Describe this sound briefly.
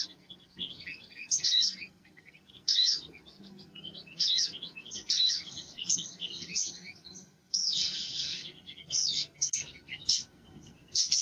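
Male sunbird singing.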